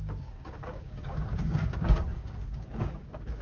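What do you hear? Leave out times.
1993 Subaru Sambar kei truck's 660 cc engine heard from inside the cab.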